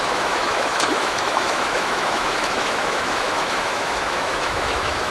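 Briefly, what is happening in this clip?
Shallow, fast river rushing over a stony bed: a steady wash of water noise, with a few brief clicks and knocks here and there.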